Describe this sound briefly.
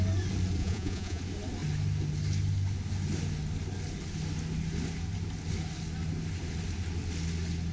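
A boat engine running with a steady low drone.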